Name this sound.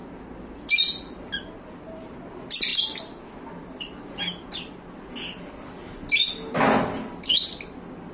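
lovebird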